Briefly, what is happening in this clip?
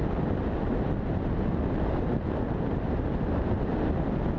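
Wind roaring over the microphone of a camera on a bicycle speeding downhill. It is a loud, steady rush, heaviest in the low end, without a break.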